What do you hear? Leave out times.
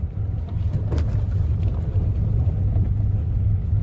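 Mahindra Scorpio N SUV driving over a rough gravel and stone track, heard from inside the cabin: a steady low rumble of engine and tyres on loose stones.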